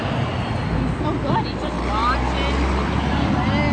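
Steady road traffic noise, with a deeper rumble of a vehicle going by from about one to three seconds in.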